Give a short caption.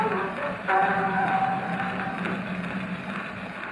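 Columbia BC Graphophone playing a pink Lambert celluloid cylinder record: the closing notes of the recording come from the horn over surface hiss. They fade away and end near the close in a quick falling sweep, after which the sound cuts off.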